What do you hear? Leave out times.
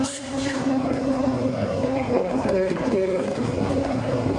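Aqua pacer underwater treadmill running with a steady hum, the water churning and splashing as the dogs wade against the moving belt.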